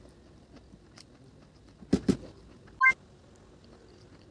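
Spoon knocking against a steel plate while scooping noodles: two quick sharp taps about two seconds in, then a single short ringing clink about a second later.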